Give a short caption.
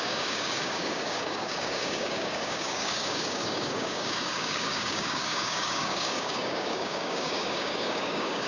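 Claas Jaguar 870 forage harvester chopping maize and blowing it into a trailer drawn by a Massey Ferguson tractor: a loud, steady machine noise.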